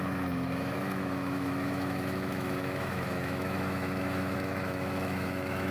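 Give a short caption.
Toro 22-inch Recycler all-wheel-drive lawn mower running steadily while mowing grass, its engine holding an even pitch.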